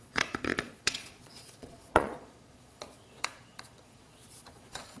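Hands fitting a plywood jig onto a chainsaw bar and screwing a golf-ball knob onto its bolt: scattered clicks, short rubs and knocks of wood and metal, the sharpest knock about two seconds in.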